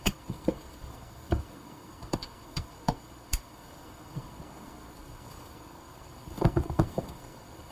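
Screwdriver turning and seating small screws through a graphics card's backplate into a water block's standoffs: scattered light clicks and taps of the tool on the screw heads and plate, with a quicker cluster of clicks about six seconds in.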